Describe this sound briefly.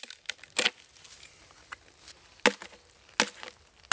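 Axe chopping into a split wooden plank to hew it flat.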